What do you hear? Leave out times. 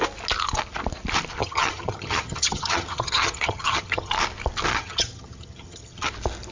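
Close-miked chewing of boiled octopus and spicy Korean mixed noodles.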